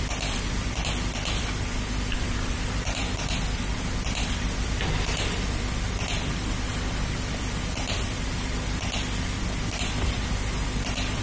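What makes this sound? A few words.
computer mouse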